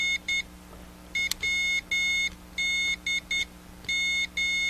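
Morse code (CW) side tone from a homemade 10-meter beacon keyer: a high-pitched beep keyed by hand with the keyer's switches into short and long elements, in three groups with pauses between them.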